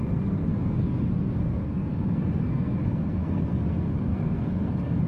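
Dump truck cruising on a highway, heard from inside the cab: a steady low drone of engine and road noise.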